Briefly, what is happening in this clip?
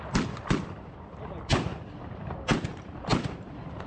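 A volley of about nine shotgun shots from several hunters firing at Canada geese.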